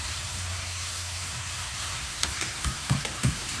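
Steady sizzling hiss of food frying, with a few light clicks or pops in the second half.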